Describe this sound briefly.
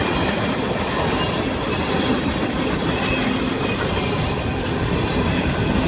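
Florida East Coast Railway freight train rolling past close by: a string of double-stack container cars, tank cars and open-top hoppers clattering over the rails in a steady rhythm, with a thin steady high-pitched tone over the rumble.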